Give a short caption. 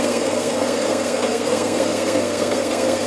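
Drill press running steadily with its spindle turning in reverse, a constant motor hum.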